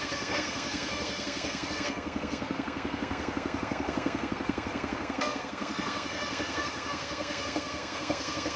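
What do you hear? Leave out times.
A stationary engine drives a table circular saw, running steadily while the blade rips long planks of waru wood. The blade's high whine changes several times as cuts start and end.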